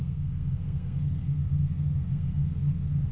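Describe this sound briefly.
Stadler GTW diesel-electric train running steadily along the line at speed: a constant low drone of the running gear and power pack.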